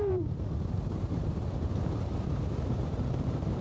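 Airflow rushing over the microphone of an open-cockpit glider in flight: a steady, heavy wind rumble. A voice trails off on a long falling note about half a second in.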